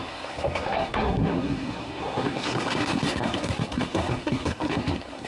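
A sharp click about a second in, then footsteps crunching through icy snow at a walking pace.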